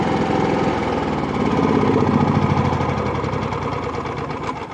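Predator 9500 inverter generator's 459cc gasoline engine running after tripping its overload, then growing quieter over the last couple of seconds as it is switched off.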